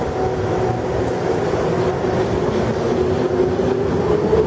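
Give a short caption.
Vienna U-Bahn train pulling out of an underground station: a steady rumble of wheels on rail, with a motor whine that rises steadily in pitch as the train gathers speed.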